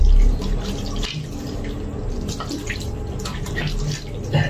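Tap water running into a sink, with irregular splashes as cupped hands bring water to the face to rinse off foaming facial wash.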